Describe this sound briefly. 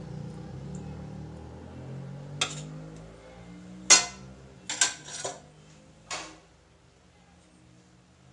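A metal spoon clinking and scraping against a steel plate and small plastic lunch-box containers as food is spooned in, giving scattered sharp clinks at irregular intervals.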